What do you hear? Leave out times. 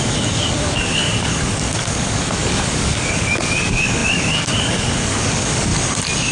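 Forest ambience.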